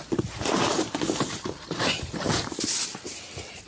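Thin plastic bin bags rustling and crinkling in irregular bursts as gloved hands rummage through bagged clothes and shoes.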